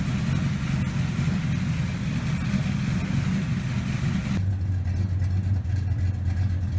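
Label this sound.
car engine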